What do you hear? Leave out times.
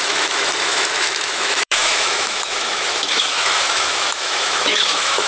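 Chopped dried red chillies sizzling in hot oil in a steel wok, with a metal spoon now and then clinking and scraping against the pan.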